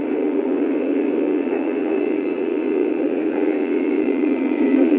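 Lionel O-gauge Amtrak F40PH model train running along the track with its passenger cars, a steady running noise of wheels and motors that grows louder as the train comes near.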